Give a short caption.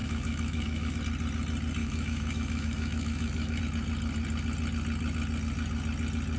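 A 1998 Jeep Grand Cherokee's 5.9 L (360 Magnum) V8 idling steadily and loud through an open exhaust cutout, warming up after a cold start.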